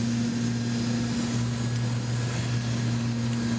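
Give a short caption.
Boeing 717 cabin noise at a window seat beside a rear-mounted Rolls-Royce BR715 turbofan during the landing approach: a steady low engine drone with a thin high whine above it.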